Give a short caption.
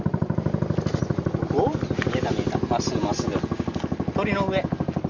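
A small engine running steadily with a fast, even pulse, with people talking over it.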